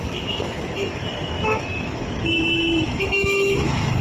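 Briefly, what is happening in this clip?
Car horns honking over and over in congested street traffic.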